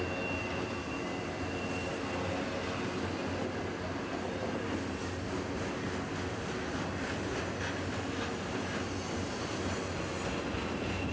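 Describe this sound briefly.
Intermodal freight cars loaded with highway trailers rolling by steadily, a continuous rumble of steel wheels on rail. A thin, high wheel squeal from the curving track comes and goes over it.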